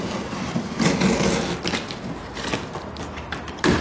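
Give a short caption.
Utility knife slitting packing tape along a cardboard box, with scraping and ripping and many sharp clicks and knocks.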